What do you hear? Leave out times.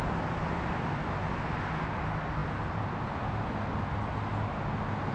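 Steady road traffic rumble from the elevated Coronado Bridge approach ramps overhead.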